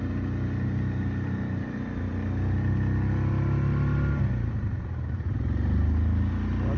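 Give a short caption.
2018 Yamaha Grizzly 700 SE's single-cylinder engine pulling the ATV slowly through snow in low range and four-wheel drive.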